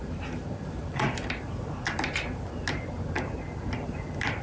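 Light, irregular clicks and taps of tweezers against a plastic SHRED-ER cartridge and a glass work surface while tissue discs are handled, about ten in all, the loudest a little over a second in.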